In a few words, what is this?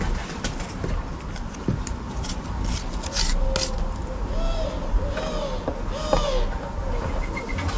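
pigeon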